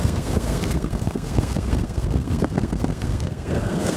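Gusty storm wind buffeting a moving car and its microphone, a loud, uneven rumble under the road noise. A hiss of rain builds near the end.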